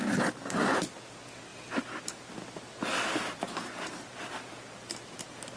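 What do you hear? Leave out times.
Cardboard shipping box being opened: packing tape being cut and peeled, with cardboard scraping and rustling and sharp handling clicks, in irregular bursts with short pauses.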